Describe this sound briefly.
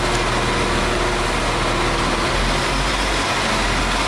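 Diesel engines of narrow-gauge Feve diesel multiple units idling at a station platform: a steady low engine hum with a hollow hall-like ring.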